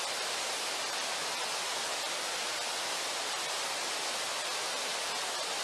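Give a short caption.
Steady, even rush of the Brooks River's flowing water, unchanging throughout.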